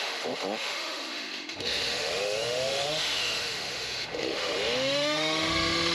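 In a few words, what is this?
chainsaw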